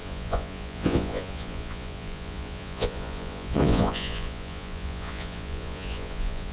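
Handling noises of a paper rocket body tube and its glued cardboard centering ring: small clicks and rustles as it is turned and pressed in the hands, with one louder knock about three and a half seconds in.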